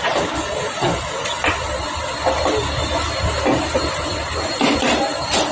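Clutch-side crankcase cover of a Bajaj Pulsar 150 engine being handled and fitted into place: scattered metal clicks and knocks, with a quick cluster of knocks near the end.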